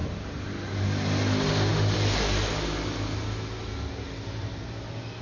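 A motor vehicle driving past on the street, its engine and tyre noise building to a peak about two seconds in and then fading away.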